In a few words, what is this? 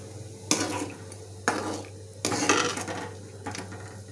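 ladle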